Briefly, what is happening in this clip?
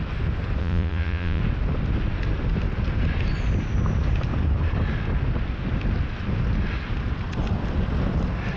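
Wind buffeting a GoPro 7's microphone on a moving bicycle: a steady, gusting rumble with bike and tyre noise from riding a wet paved trail underneath.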